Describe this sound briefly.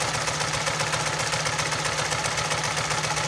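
Olimpia multipunto zigzag sewing machine running steadily as it sews cloth.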